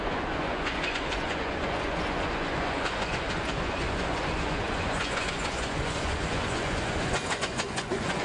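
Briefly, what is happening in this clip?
Ol49 steam locomotive approaching with a passenger train.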